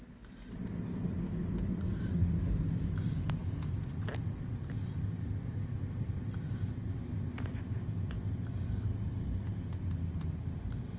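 Car cabin noise: a low engine and road rumble rises about half a second in as the car pulls away, then holds steady while it drives.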